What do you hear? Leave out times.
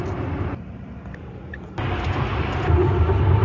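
Road and tyre noise heard inside a moving car at motorway speed.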